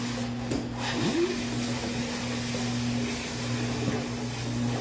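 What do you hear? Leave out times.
Ballmatic high-hydration dough ball rounder running with a steady electric motor hum while it rolls an 850-gram dough ball up its spiral track, with a few faint knocks.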